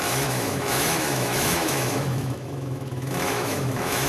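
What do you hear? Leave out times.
KTM RC 390's single-cylinder four-stroke engine revved in several throttle blips from idle, each rising and falling back.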